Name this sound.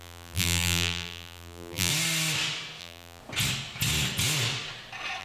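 air tool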